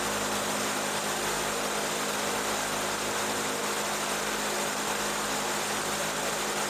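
Steady electrical mains hum with a constant hiss under it: room tone.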